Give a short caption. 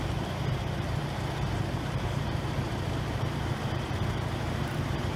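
Harley-Davidson Road King's V-twin engine running steadily on the move, with a haze of road and wind noise.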